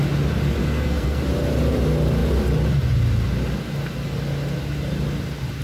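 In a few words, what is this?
engine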